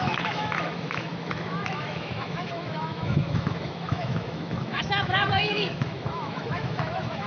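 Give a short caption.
Basketball game on an outdoor court: players' high-pitched voices calling out at intervals, with short knocks of footsteps and the ball on the court surface, over a steady low background hum.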